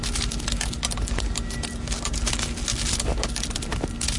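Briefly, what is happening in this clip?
Plastic packaging being handled and set down on a stone countertop: bagged wax melts and clamshell wax-melt packs rustling and clicking in many light, irregular taps.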